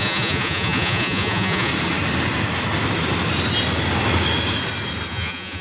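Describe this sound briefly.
CSX double-stack container train cars rolling past: a steady loud rumble and clatter of wheels on the rails, with thin high-pitched wheel squeal over it.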